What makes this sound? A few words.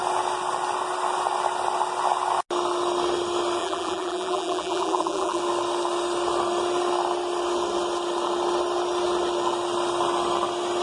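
hand mixer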